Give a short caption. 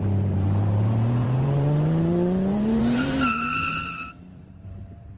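Several cars accelerating away one after another, each engine revving up with a rising pitch as it pulls through the gears.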